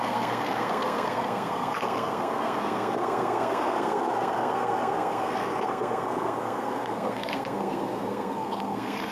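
Steady running noise of an idling vehicle engine, with a low hum under it. A few light clicks come on top as the plough's plastic wiring connector is handled.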